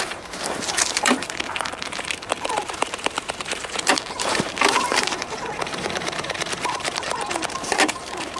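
Old car-seat cover being peeled and snipped away from the foam it is glued to: faint crinkling and tearing, with a few sharp clicks, the loudest about three and a half seconds in and near the end.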